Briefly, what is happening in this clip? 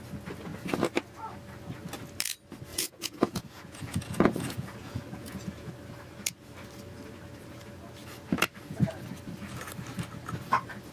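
Scattered small clicks and rustles of hands working thin wires, wire strippers and a crimping tool while putting crimp pins onto power-supply wires, over a faint steady hum.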